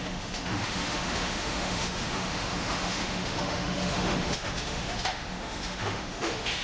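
Automated case-packing line running: steady machine noise from conveyors and a pick-and-place gantry, with scattered clicks and knocks as the grippers work.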